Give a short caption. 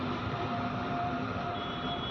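Indian Railways electric locomotive passing close by at the head of a freight train of covered goods wagons.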